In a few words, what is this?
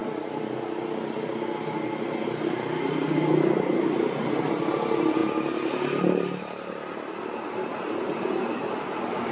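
vehicle engine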